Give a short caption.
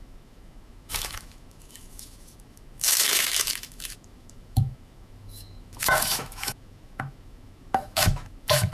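A string of separate kitchen sounds from a large steel knife: the blade scraped across a sharpening stone with a brief ring.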